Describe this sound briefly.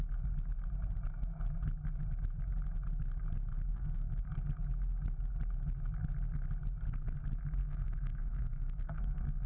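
Steady low rumble of wind and tyre noise as a bicycle rolls along brick paving, heard through a GoPro camera's microphone.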